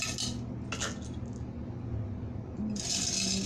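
A box of small charms rattling as it is shaken, in two bursts. The first stops under half a second in and is followed by a single click. The second starts about two and a half seconds in.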